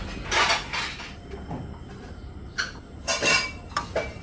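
Kitchenware being handled: two short rustling scrapes about half a second in, then a run of sharp clinks and knocks of dishes, the loudest about three seconds in.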